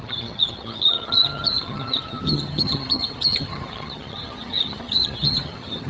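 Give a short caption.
Ducklings peeping in short, high chirps while they feed, with bursts of soft tapping and dabbling as their bills work the feed on the plastic basin and the water in the bowl.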